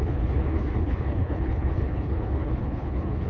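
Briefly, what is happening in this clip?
Steady low drone of a DAF CF 480 truck's diesel engine with road noise as the truck drives along, with no sudden changes.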